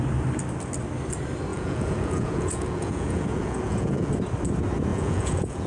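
Outdoor street ambience: a steady low rumble of traffic, with a few faint ticks.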